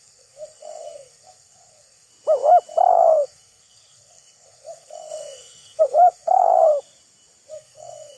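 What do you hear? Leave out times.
Spotted doves cooing.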